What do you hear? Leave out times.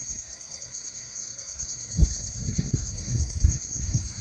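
A steady, high-pitched insect chorus of crickets chirring without a break.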